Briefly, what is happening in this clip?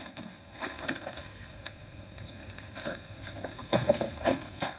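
Clicks and knocks of locking pliers (vise grips) and small steel lathe cutting arms being handled on a workbench while a tight retaining screw is worked loose.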